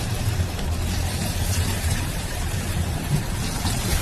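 Vegetable Manchurian balls deep-frying in hot oil in a kadai: a steady sizzle of bubbling oil.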